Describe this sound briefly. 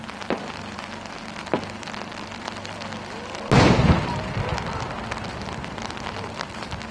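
A 10-go (about 30 cm) Japanese aerial firework shell with a rising tail and triple-pistil changing chrysanthemum.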